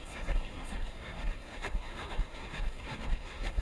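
Wind rumbling on an action camera's microphone, with regular low thumps about twice a second from the wearer's footsteps on the asphalt track.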